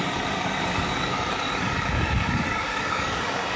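Steady mechanical running noise, a constant hum with several held tones over a low rumble, from a running machine.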